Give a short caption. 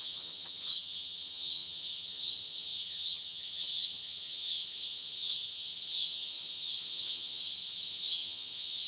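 Loud late-summer insect chorus.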